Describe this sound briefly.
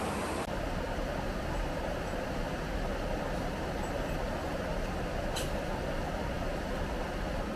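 Steady airliner cabin noise of a Boeing 777-300ER in flight, a constant rumble and hiss.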